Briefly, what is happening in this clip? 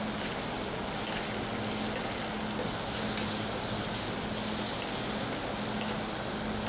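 A pork chop sizzling in foaming brown butter in a hot cast iron pan as it is butter-basted with a spoon. The hiss is steady, with a few sharp clicks spread through it.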